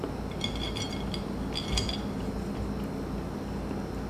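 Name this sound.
plate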